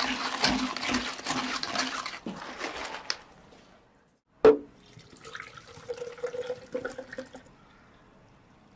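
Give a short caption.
Carbonated soda poured from a bottle over ice into plastic cups: a few clicks of ice first.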